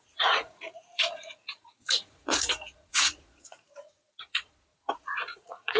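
Close-miked eating sounds from two people eating by hand: wet chewing, lip smacks and small crunches in irregular sharp clicks with short silent gaps between.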